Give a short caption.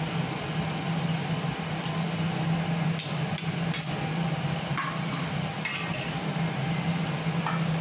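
Stainless-steel kitchen utensils clinking now and then: a spoon stirring rice in water in a steel pot, and a steel bowl and colander knocking together. Under it runs a steady low hum and hiss.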